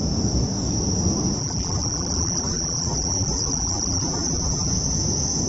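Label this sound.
insects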